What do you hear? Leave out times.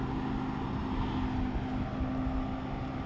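Wind rumbling on the microphone of a camera carried on a moving bicycle, over a steady low hum.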